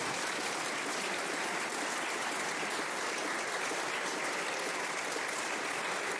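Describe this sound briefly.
Steady applause from a chamber full of members of parliament, many hands clapping at once.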